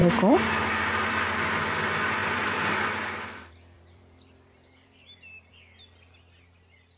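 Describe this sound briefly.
Electric mixer grinder running steadily as it grinds soaked rice into dosa batter.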